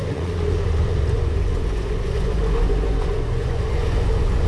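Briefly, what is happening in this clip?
Steady, deep drone of a large cruise ship's diesel engines as the ship passes close by, over a rush of water.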